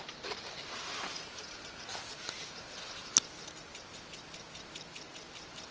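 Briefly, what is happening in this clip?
A small battery-powered motor spinning a toy jet's propeller, with a fast, even ticking throughout.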